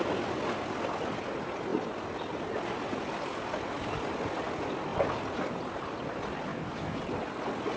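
Small sea waves washing and trickling among concrete breakwater tetrapods, a steady wash.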